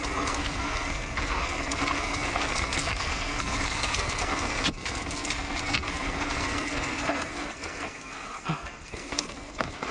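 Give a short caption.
Mountain bike descending a dirt singletrack at race pace: a steady rushing rumble of tyres on the trail, with frequent knocks and rattles from the bike over bumps and roots.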